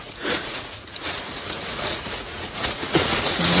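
Plastic shopping bag rustling and crinkling as fingers work a tight knot in its handles loose, getting busier toward the end until it comes undone.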